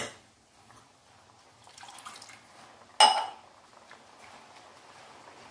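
Steel ladle knocking against a stainless steel pot twice, lightly about a third of half a second in and louder about two and a half seconds in with a brief metallic ring, with faint stirring of thick curry in between.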